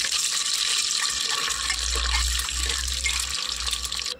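Peeled boiled eggs frying in hot mustard oil in a pressure cooker: a steady, faint sizzle with light crackling, and a low rumble in the middle.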